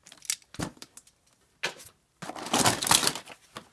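Diecast toy cars clicking against one another as a hand digs through a cardboard box full of them: a few sharp clicks in the first two seconds, then a louder stretch of rustling and clattering as a carded car in its plastic blister pack is pulled out.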